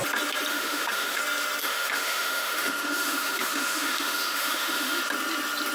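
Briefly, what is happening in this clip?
Cafe counter work sounds across several cuts. In the first part, light clicks and knocks sound over a steady machine hum.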